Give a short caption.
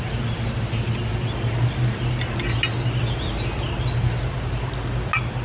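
Metal parts of a cast-iron boiler water-level float control clinking as they are handled and fitted back together.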